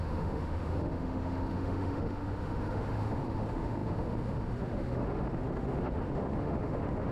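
Kawasaki ZX-10R inline-four engine pulling in sixth gear as the bike accelerates at highway speed, its note rising slowly. Heavy wind rush on the microphone runs throughout.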